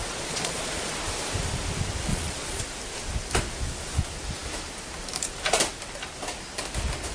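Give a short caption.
Irregular clicks and metal knocks from a wrench working the cover bolts on a Honda ANF125 Innova engine's centrifugal-filter cover, over a steady background hiss.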